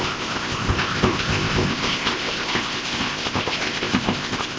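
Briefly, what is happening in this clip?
Heavy downpour with hail: a steady dense hiss of rain pouring onto the ground, with many small sharp taps of hailstones and drops striking throughout.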